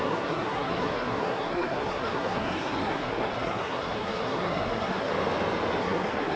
Cerezales del Condado, León, España - Taller MT Soplete